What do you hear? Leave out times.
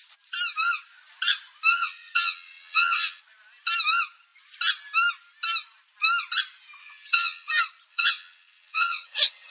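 Purple gallinule calling.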